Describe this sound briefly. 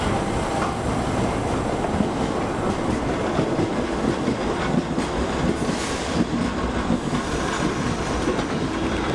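NYC subway rail adhesion train of R32, R42 and converted R30 cars pulling out of the station and running away down the tunnel: a steady rumble with wheels clacking over the rail joints.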